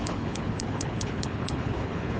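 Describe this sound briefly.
Male Platypedia putnami cicada wing-clicking, its mating call.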